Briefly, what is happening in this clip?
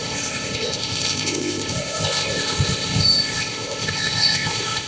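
Slow, jammed road traffic on a flooded street: vehicle and motorcycle engines running in a steady low rumble.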